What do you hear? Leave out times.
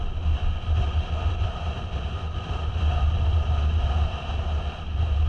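Motorcycle cruising at steady road speed: a steady low rumble of wind and road noise, with the engine running underneath.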